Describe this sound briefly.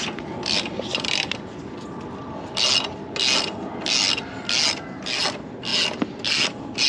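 Hand ratchet wrench on a long extension being swung back and forth to turn a bolt, its pawl clicking in short bursts on each back-stroke.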